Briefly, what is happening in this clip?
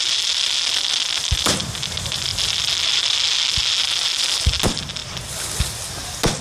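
Aerial firework shells bursting.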